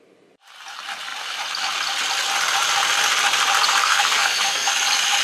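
Battery-powered Trackmaster Percy toy engine running along plastic track, its motor and gears whirring with the wheels clattering. After about a second of near silence the whir comes in, grows over a couple of seconds, then holds steady.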